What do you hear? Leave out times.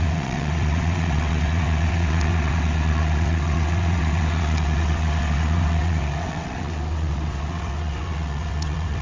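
CAT 305.5E2 mini excavator's diesel engine running steadily while it digs dirt.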